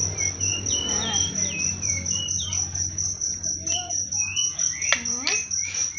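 A cricket chirping steadily in rapid, even, high-pitched pulses, with scattered short bird-like chirps and a low hum underneath. A couple of sharp clicks come about five seconds in.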